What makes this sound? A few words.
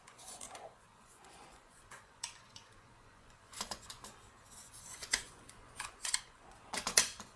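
hand tools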